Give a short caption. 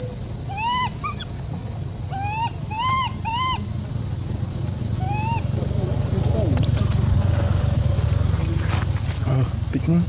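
Baby long-tailed macaque giving short high squeaky calls, each rising and falling in pitch, in quick runs of two or three, repeated several times.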